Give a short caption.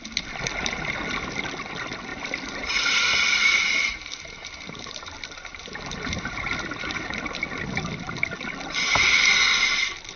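Scuba diver breathing through a regulator underwater.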